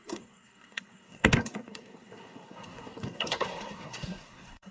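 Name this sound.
fishing gear handling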